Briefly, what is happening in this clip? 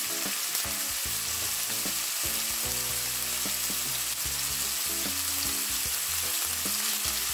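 Strips of marinated pork sizzling as they fry in hot groundnut oil in a nonstick wok, being turned and stirred, with a few sharp clicks of utensils on the pan.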